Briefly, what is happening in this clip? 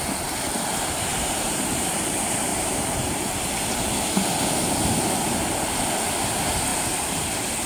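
Small waves breaking close by and foaming up a sandy shore.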